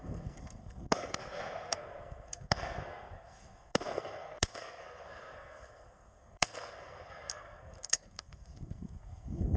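Shotguns firing at flying pheasants: about eight sharp reports spaced irregularly, some loud and close, others fainter and farther down the line, a few trailing a short echo. A low rumbling noise comes near the end.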